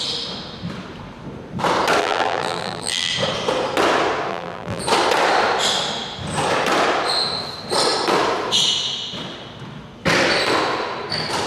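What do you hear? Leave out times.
A long squash rally.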